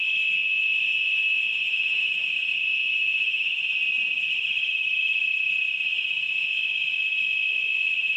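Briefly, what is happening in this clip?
Liquid-oxygen tank trailer's valve venting cold oxygen: a loud, steady, high-pitched whistling hiss.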